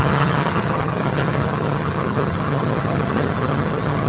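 Steady street-traffic noise: an even hiss over a low hum, with no distinct events.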